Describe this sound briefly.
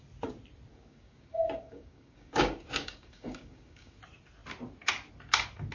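Sharp plastic clicks and knocks, about a dozen spread irregularly, as a plug is pushed into a wall socket and a plastic hair dryer is handled and its slide switches are worked.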